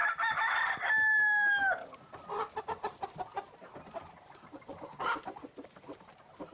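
A rooster crowing once for about two seconds, its held last note falling away at the end. Quieter scattered clucks and clicks follow, with one brief louder call near the middle.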